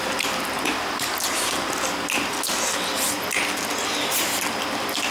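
Eating by hand: faint chewing with scattered short, wet clicks and smacks, roughly one every half second to second.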